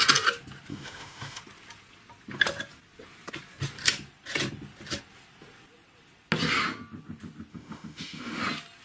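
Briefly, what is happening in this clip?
Metal parts being handled and fitted by hand: irregular clinks, scrapes and rattles as a steel flange and an abrasive cutting disc go onto a threaded shaft and a steel wheel guard is picked up.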